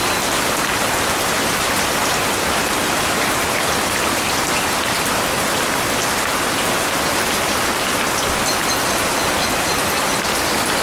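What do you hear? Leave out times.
A steady, even rain-like hiss with faint scattered ticks, unchanging throughout.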